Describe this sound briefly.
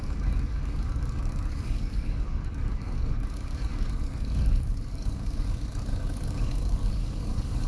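A motor vehicle running at steady speed.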